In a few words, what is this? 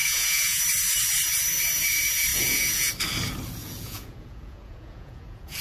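dental drill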